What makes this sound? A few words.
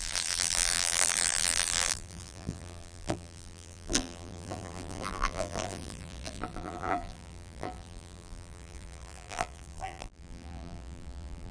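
frying pan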